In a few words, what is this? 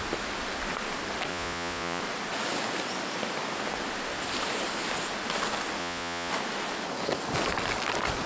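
stream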